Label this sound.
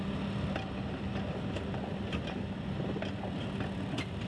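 narrow gauge train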